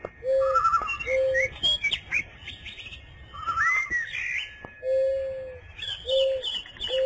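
Several birds chirping and trilling, with a low, clear whistled note repeated about once half a second in two runs.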